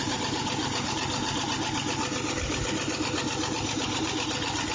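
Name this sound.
steam locomotive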